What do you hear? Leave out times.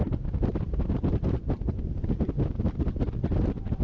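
Wind buffeting the microphone of a camera mounted on the outside of a moving car: a loud, constant low rumble that flutters rapidly, mixed with the car's road noise.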